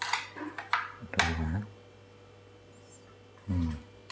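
A metal spoon scraping and clinking against plates and a metal tray as food is spooned onto a plate, with a few sharp clicks. Two brief murmurs of a man's voice and a steady electrical hum underneath.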